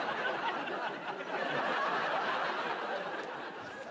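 A studio audience laughing loudly together, the laughter dying away near the end.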